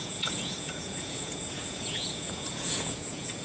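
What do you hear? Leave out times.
Crickets chirping steadily and faintly in the night, a continuous high pulsing trill.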